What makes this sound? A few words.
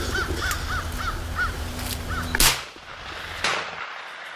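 shotgun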